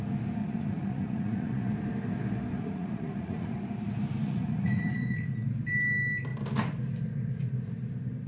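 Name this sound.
microwave oven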